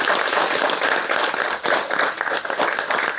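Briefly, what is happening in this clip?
A small group of people applauding.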